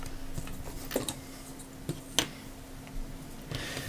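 A few light clicks and knocks, about three over the few seconds, as a small circuit board is handled and freed from a metal bench vice, over a faint steady hum.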